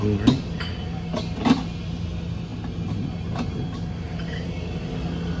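Stainless steel roll-top chafing dish lids being opened and closed, with a few sharp metallic knocks, the loudest two about a second apart near the start. Under them runs a steady low hum.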